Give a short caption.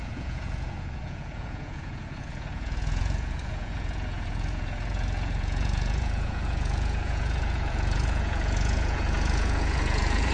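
Eicher tractor's diesel engine running steadily as it tows a loaded water tanker.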